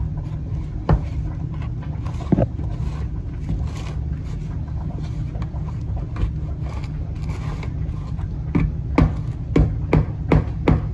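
Dumpling dough being worked by hand in a plastic bowl: soft scraping and rubbing of flour and dough against the bowl, then near the end a quick run of sharp knocks, two or three a second, as the dough is slapped and pressed. A steady low hum runs underneath.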